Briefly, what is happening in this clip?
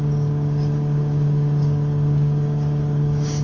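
Steady low electrical hum in a small room.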